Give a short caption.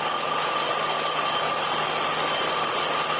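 Borewell drilling rig running steadily: a loud, unchanging machine noise with a steady high whine over a low hum.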